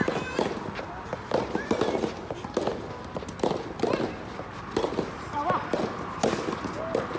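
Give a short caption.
Rackets hitting rubber soft-tennis balls in rallies: a run of sharp pops, irregular and sometimes overlapping, coming from players on several courts at once.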